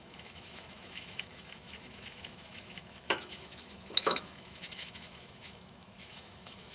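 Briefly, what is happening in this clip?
3/8-inch hand ratchet clicking and small metal clinks as two 10 mm bolts are spun out of a transmission range switch. Scattered faint clicks and taps.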